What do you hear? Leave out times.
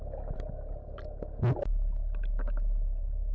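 Muffled underwater sound picked up through an action camera's waterproof housing: a steady hum over a low rumble, with scattered sharp clicks.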